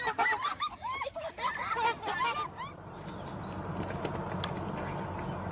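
Waterfowl honking in a rapid run of short calls, which stop about three seconds in. A steady low background rumble follows.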